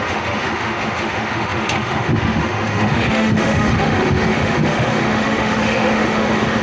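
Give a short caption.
Forklift engine running steadily.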